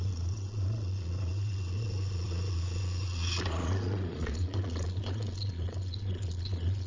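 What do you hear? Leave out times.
Electric motor spinning a drill bit in its chuck with a steady low hum.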